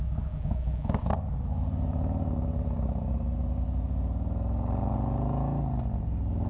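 Harley-Davidson Road King's V-twin engine accelerating, its pitch climbing, dropping at a gear shift about five and a half seconds in, then climbing again.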